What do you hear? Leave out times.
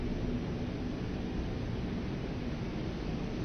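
Low rumbling drone of a horror-film score, with faint steady low tones under a rushing hiss, swelling steadily louder as it builds tension.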